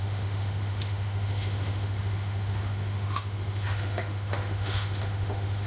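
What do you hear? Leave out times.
A steady low hum, with now and then a light clink of spoons and dishes as people eat.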